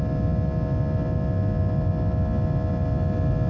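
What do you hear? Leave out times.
Boeing 737-600's CFM56 turbofan engines at climb power, heard inside the cabin after take-off: a steady loud rumble with a constant hum of engine tones on top.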